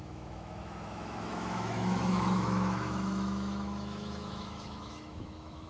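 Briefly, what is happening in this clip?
V8 pickup truck exhaust running through a Flowmaster Super 10 chambered muffler with the catalytic converters removed.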